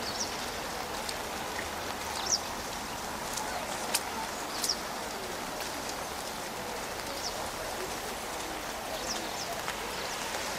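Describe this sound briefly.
Light rain falling on wet pavement and parked cars: a faint, steady hiss with scattered small drip ticks.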